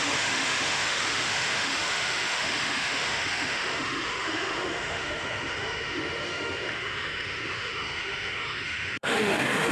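Steady rushing noise that slowly fades, then, after a sudden cut near the end, louder rushing of floodwater torrenting through a breach in a road.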